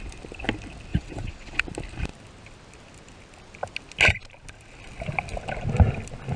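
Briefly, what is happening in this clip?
Underwater sound picked up by a diver's camera.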